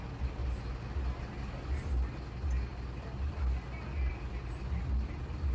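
City bus's diesel engine running at low speed, heard from inside the cabin at the front: a steady low rumble that swells and dips unevenly.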